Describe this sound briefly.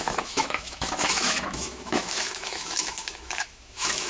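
A cardboard box being opened and unpacked by hand.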